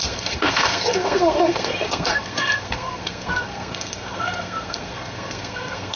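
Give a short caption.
Metal snap hooks of a Louis Vuitton handbag's leather shoulder strap clicking and clinking as they are worked onto the bag's rings, with the leather rustling in the hands.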